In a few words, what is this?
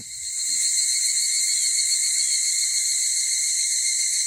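insects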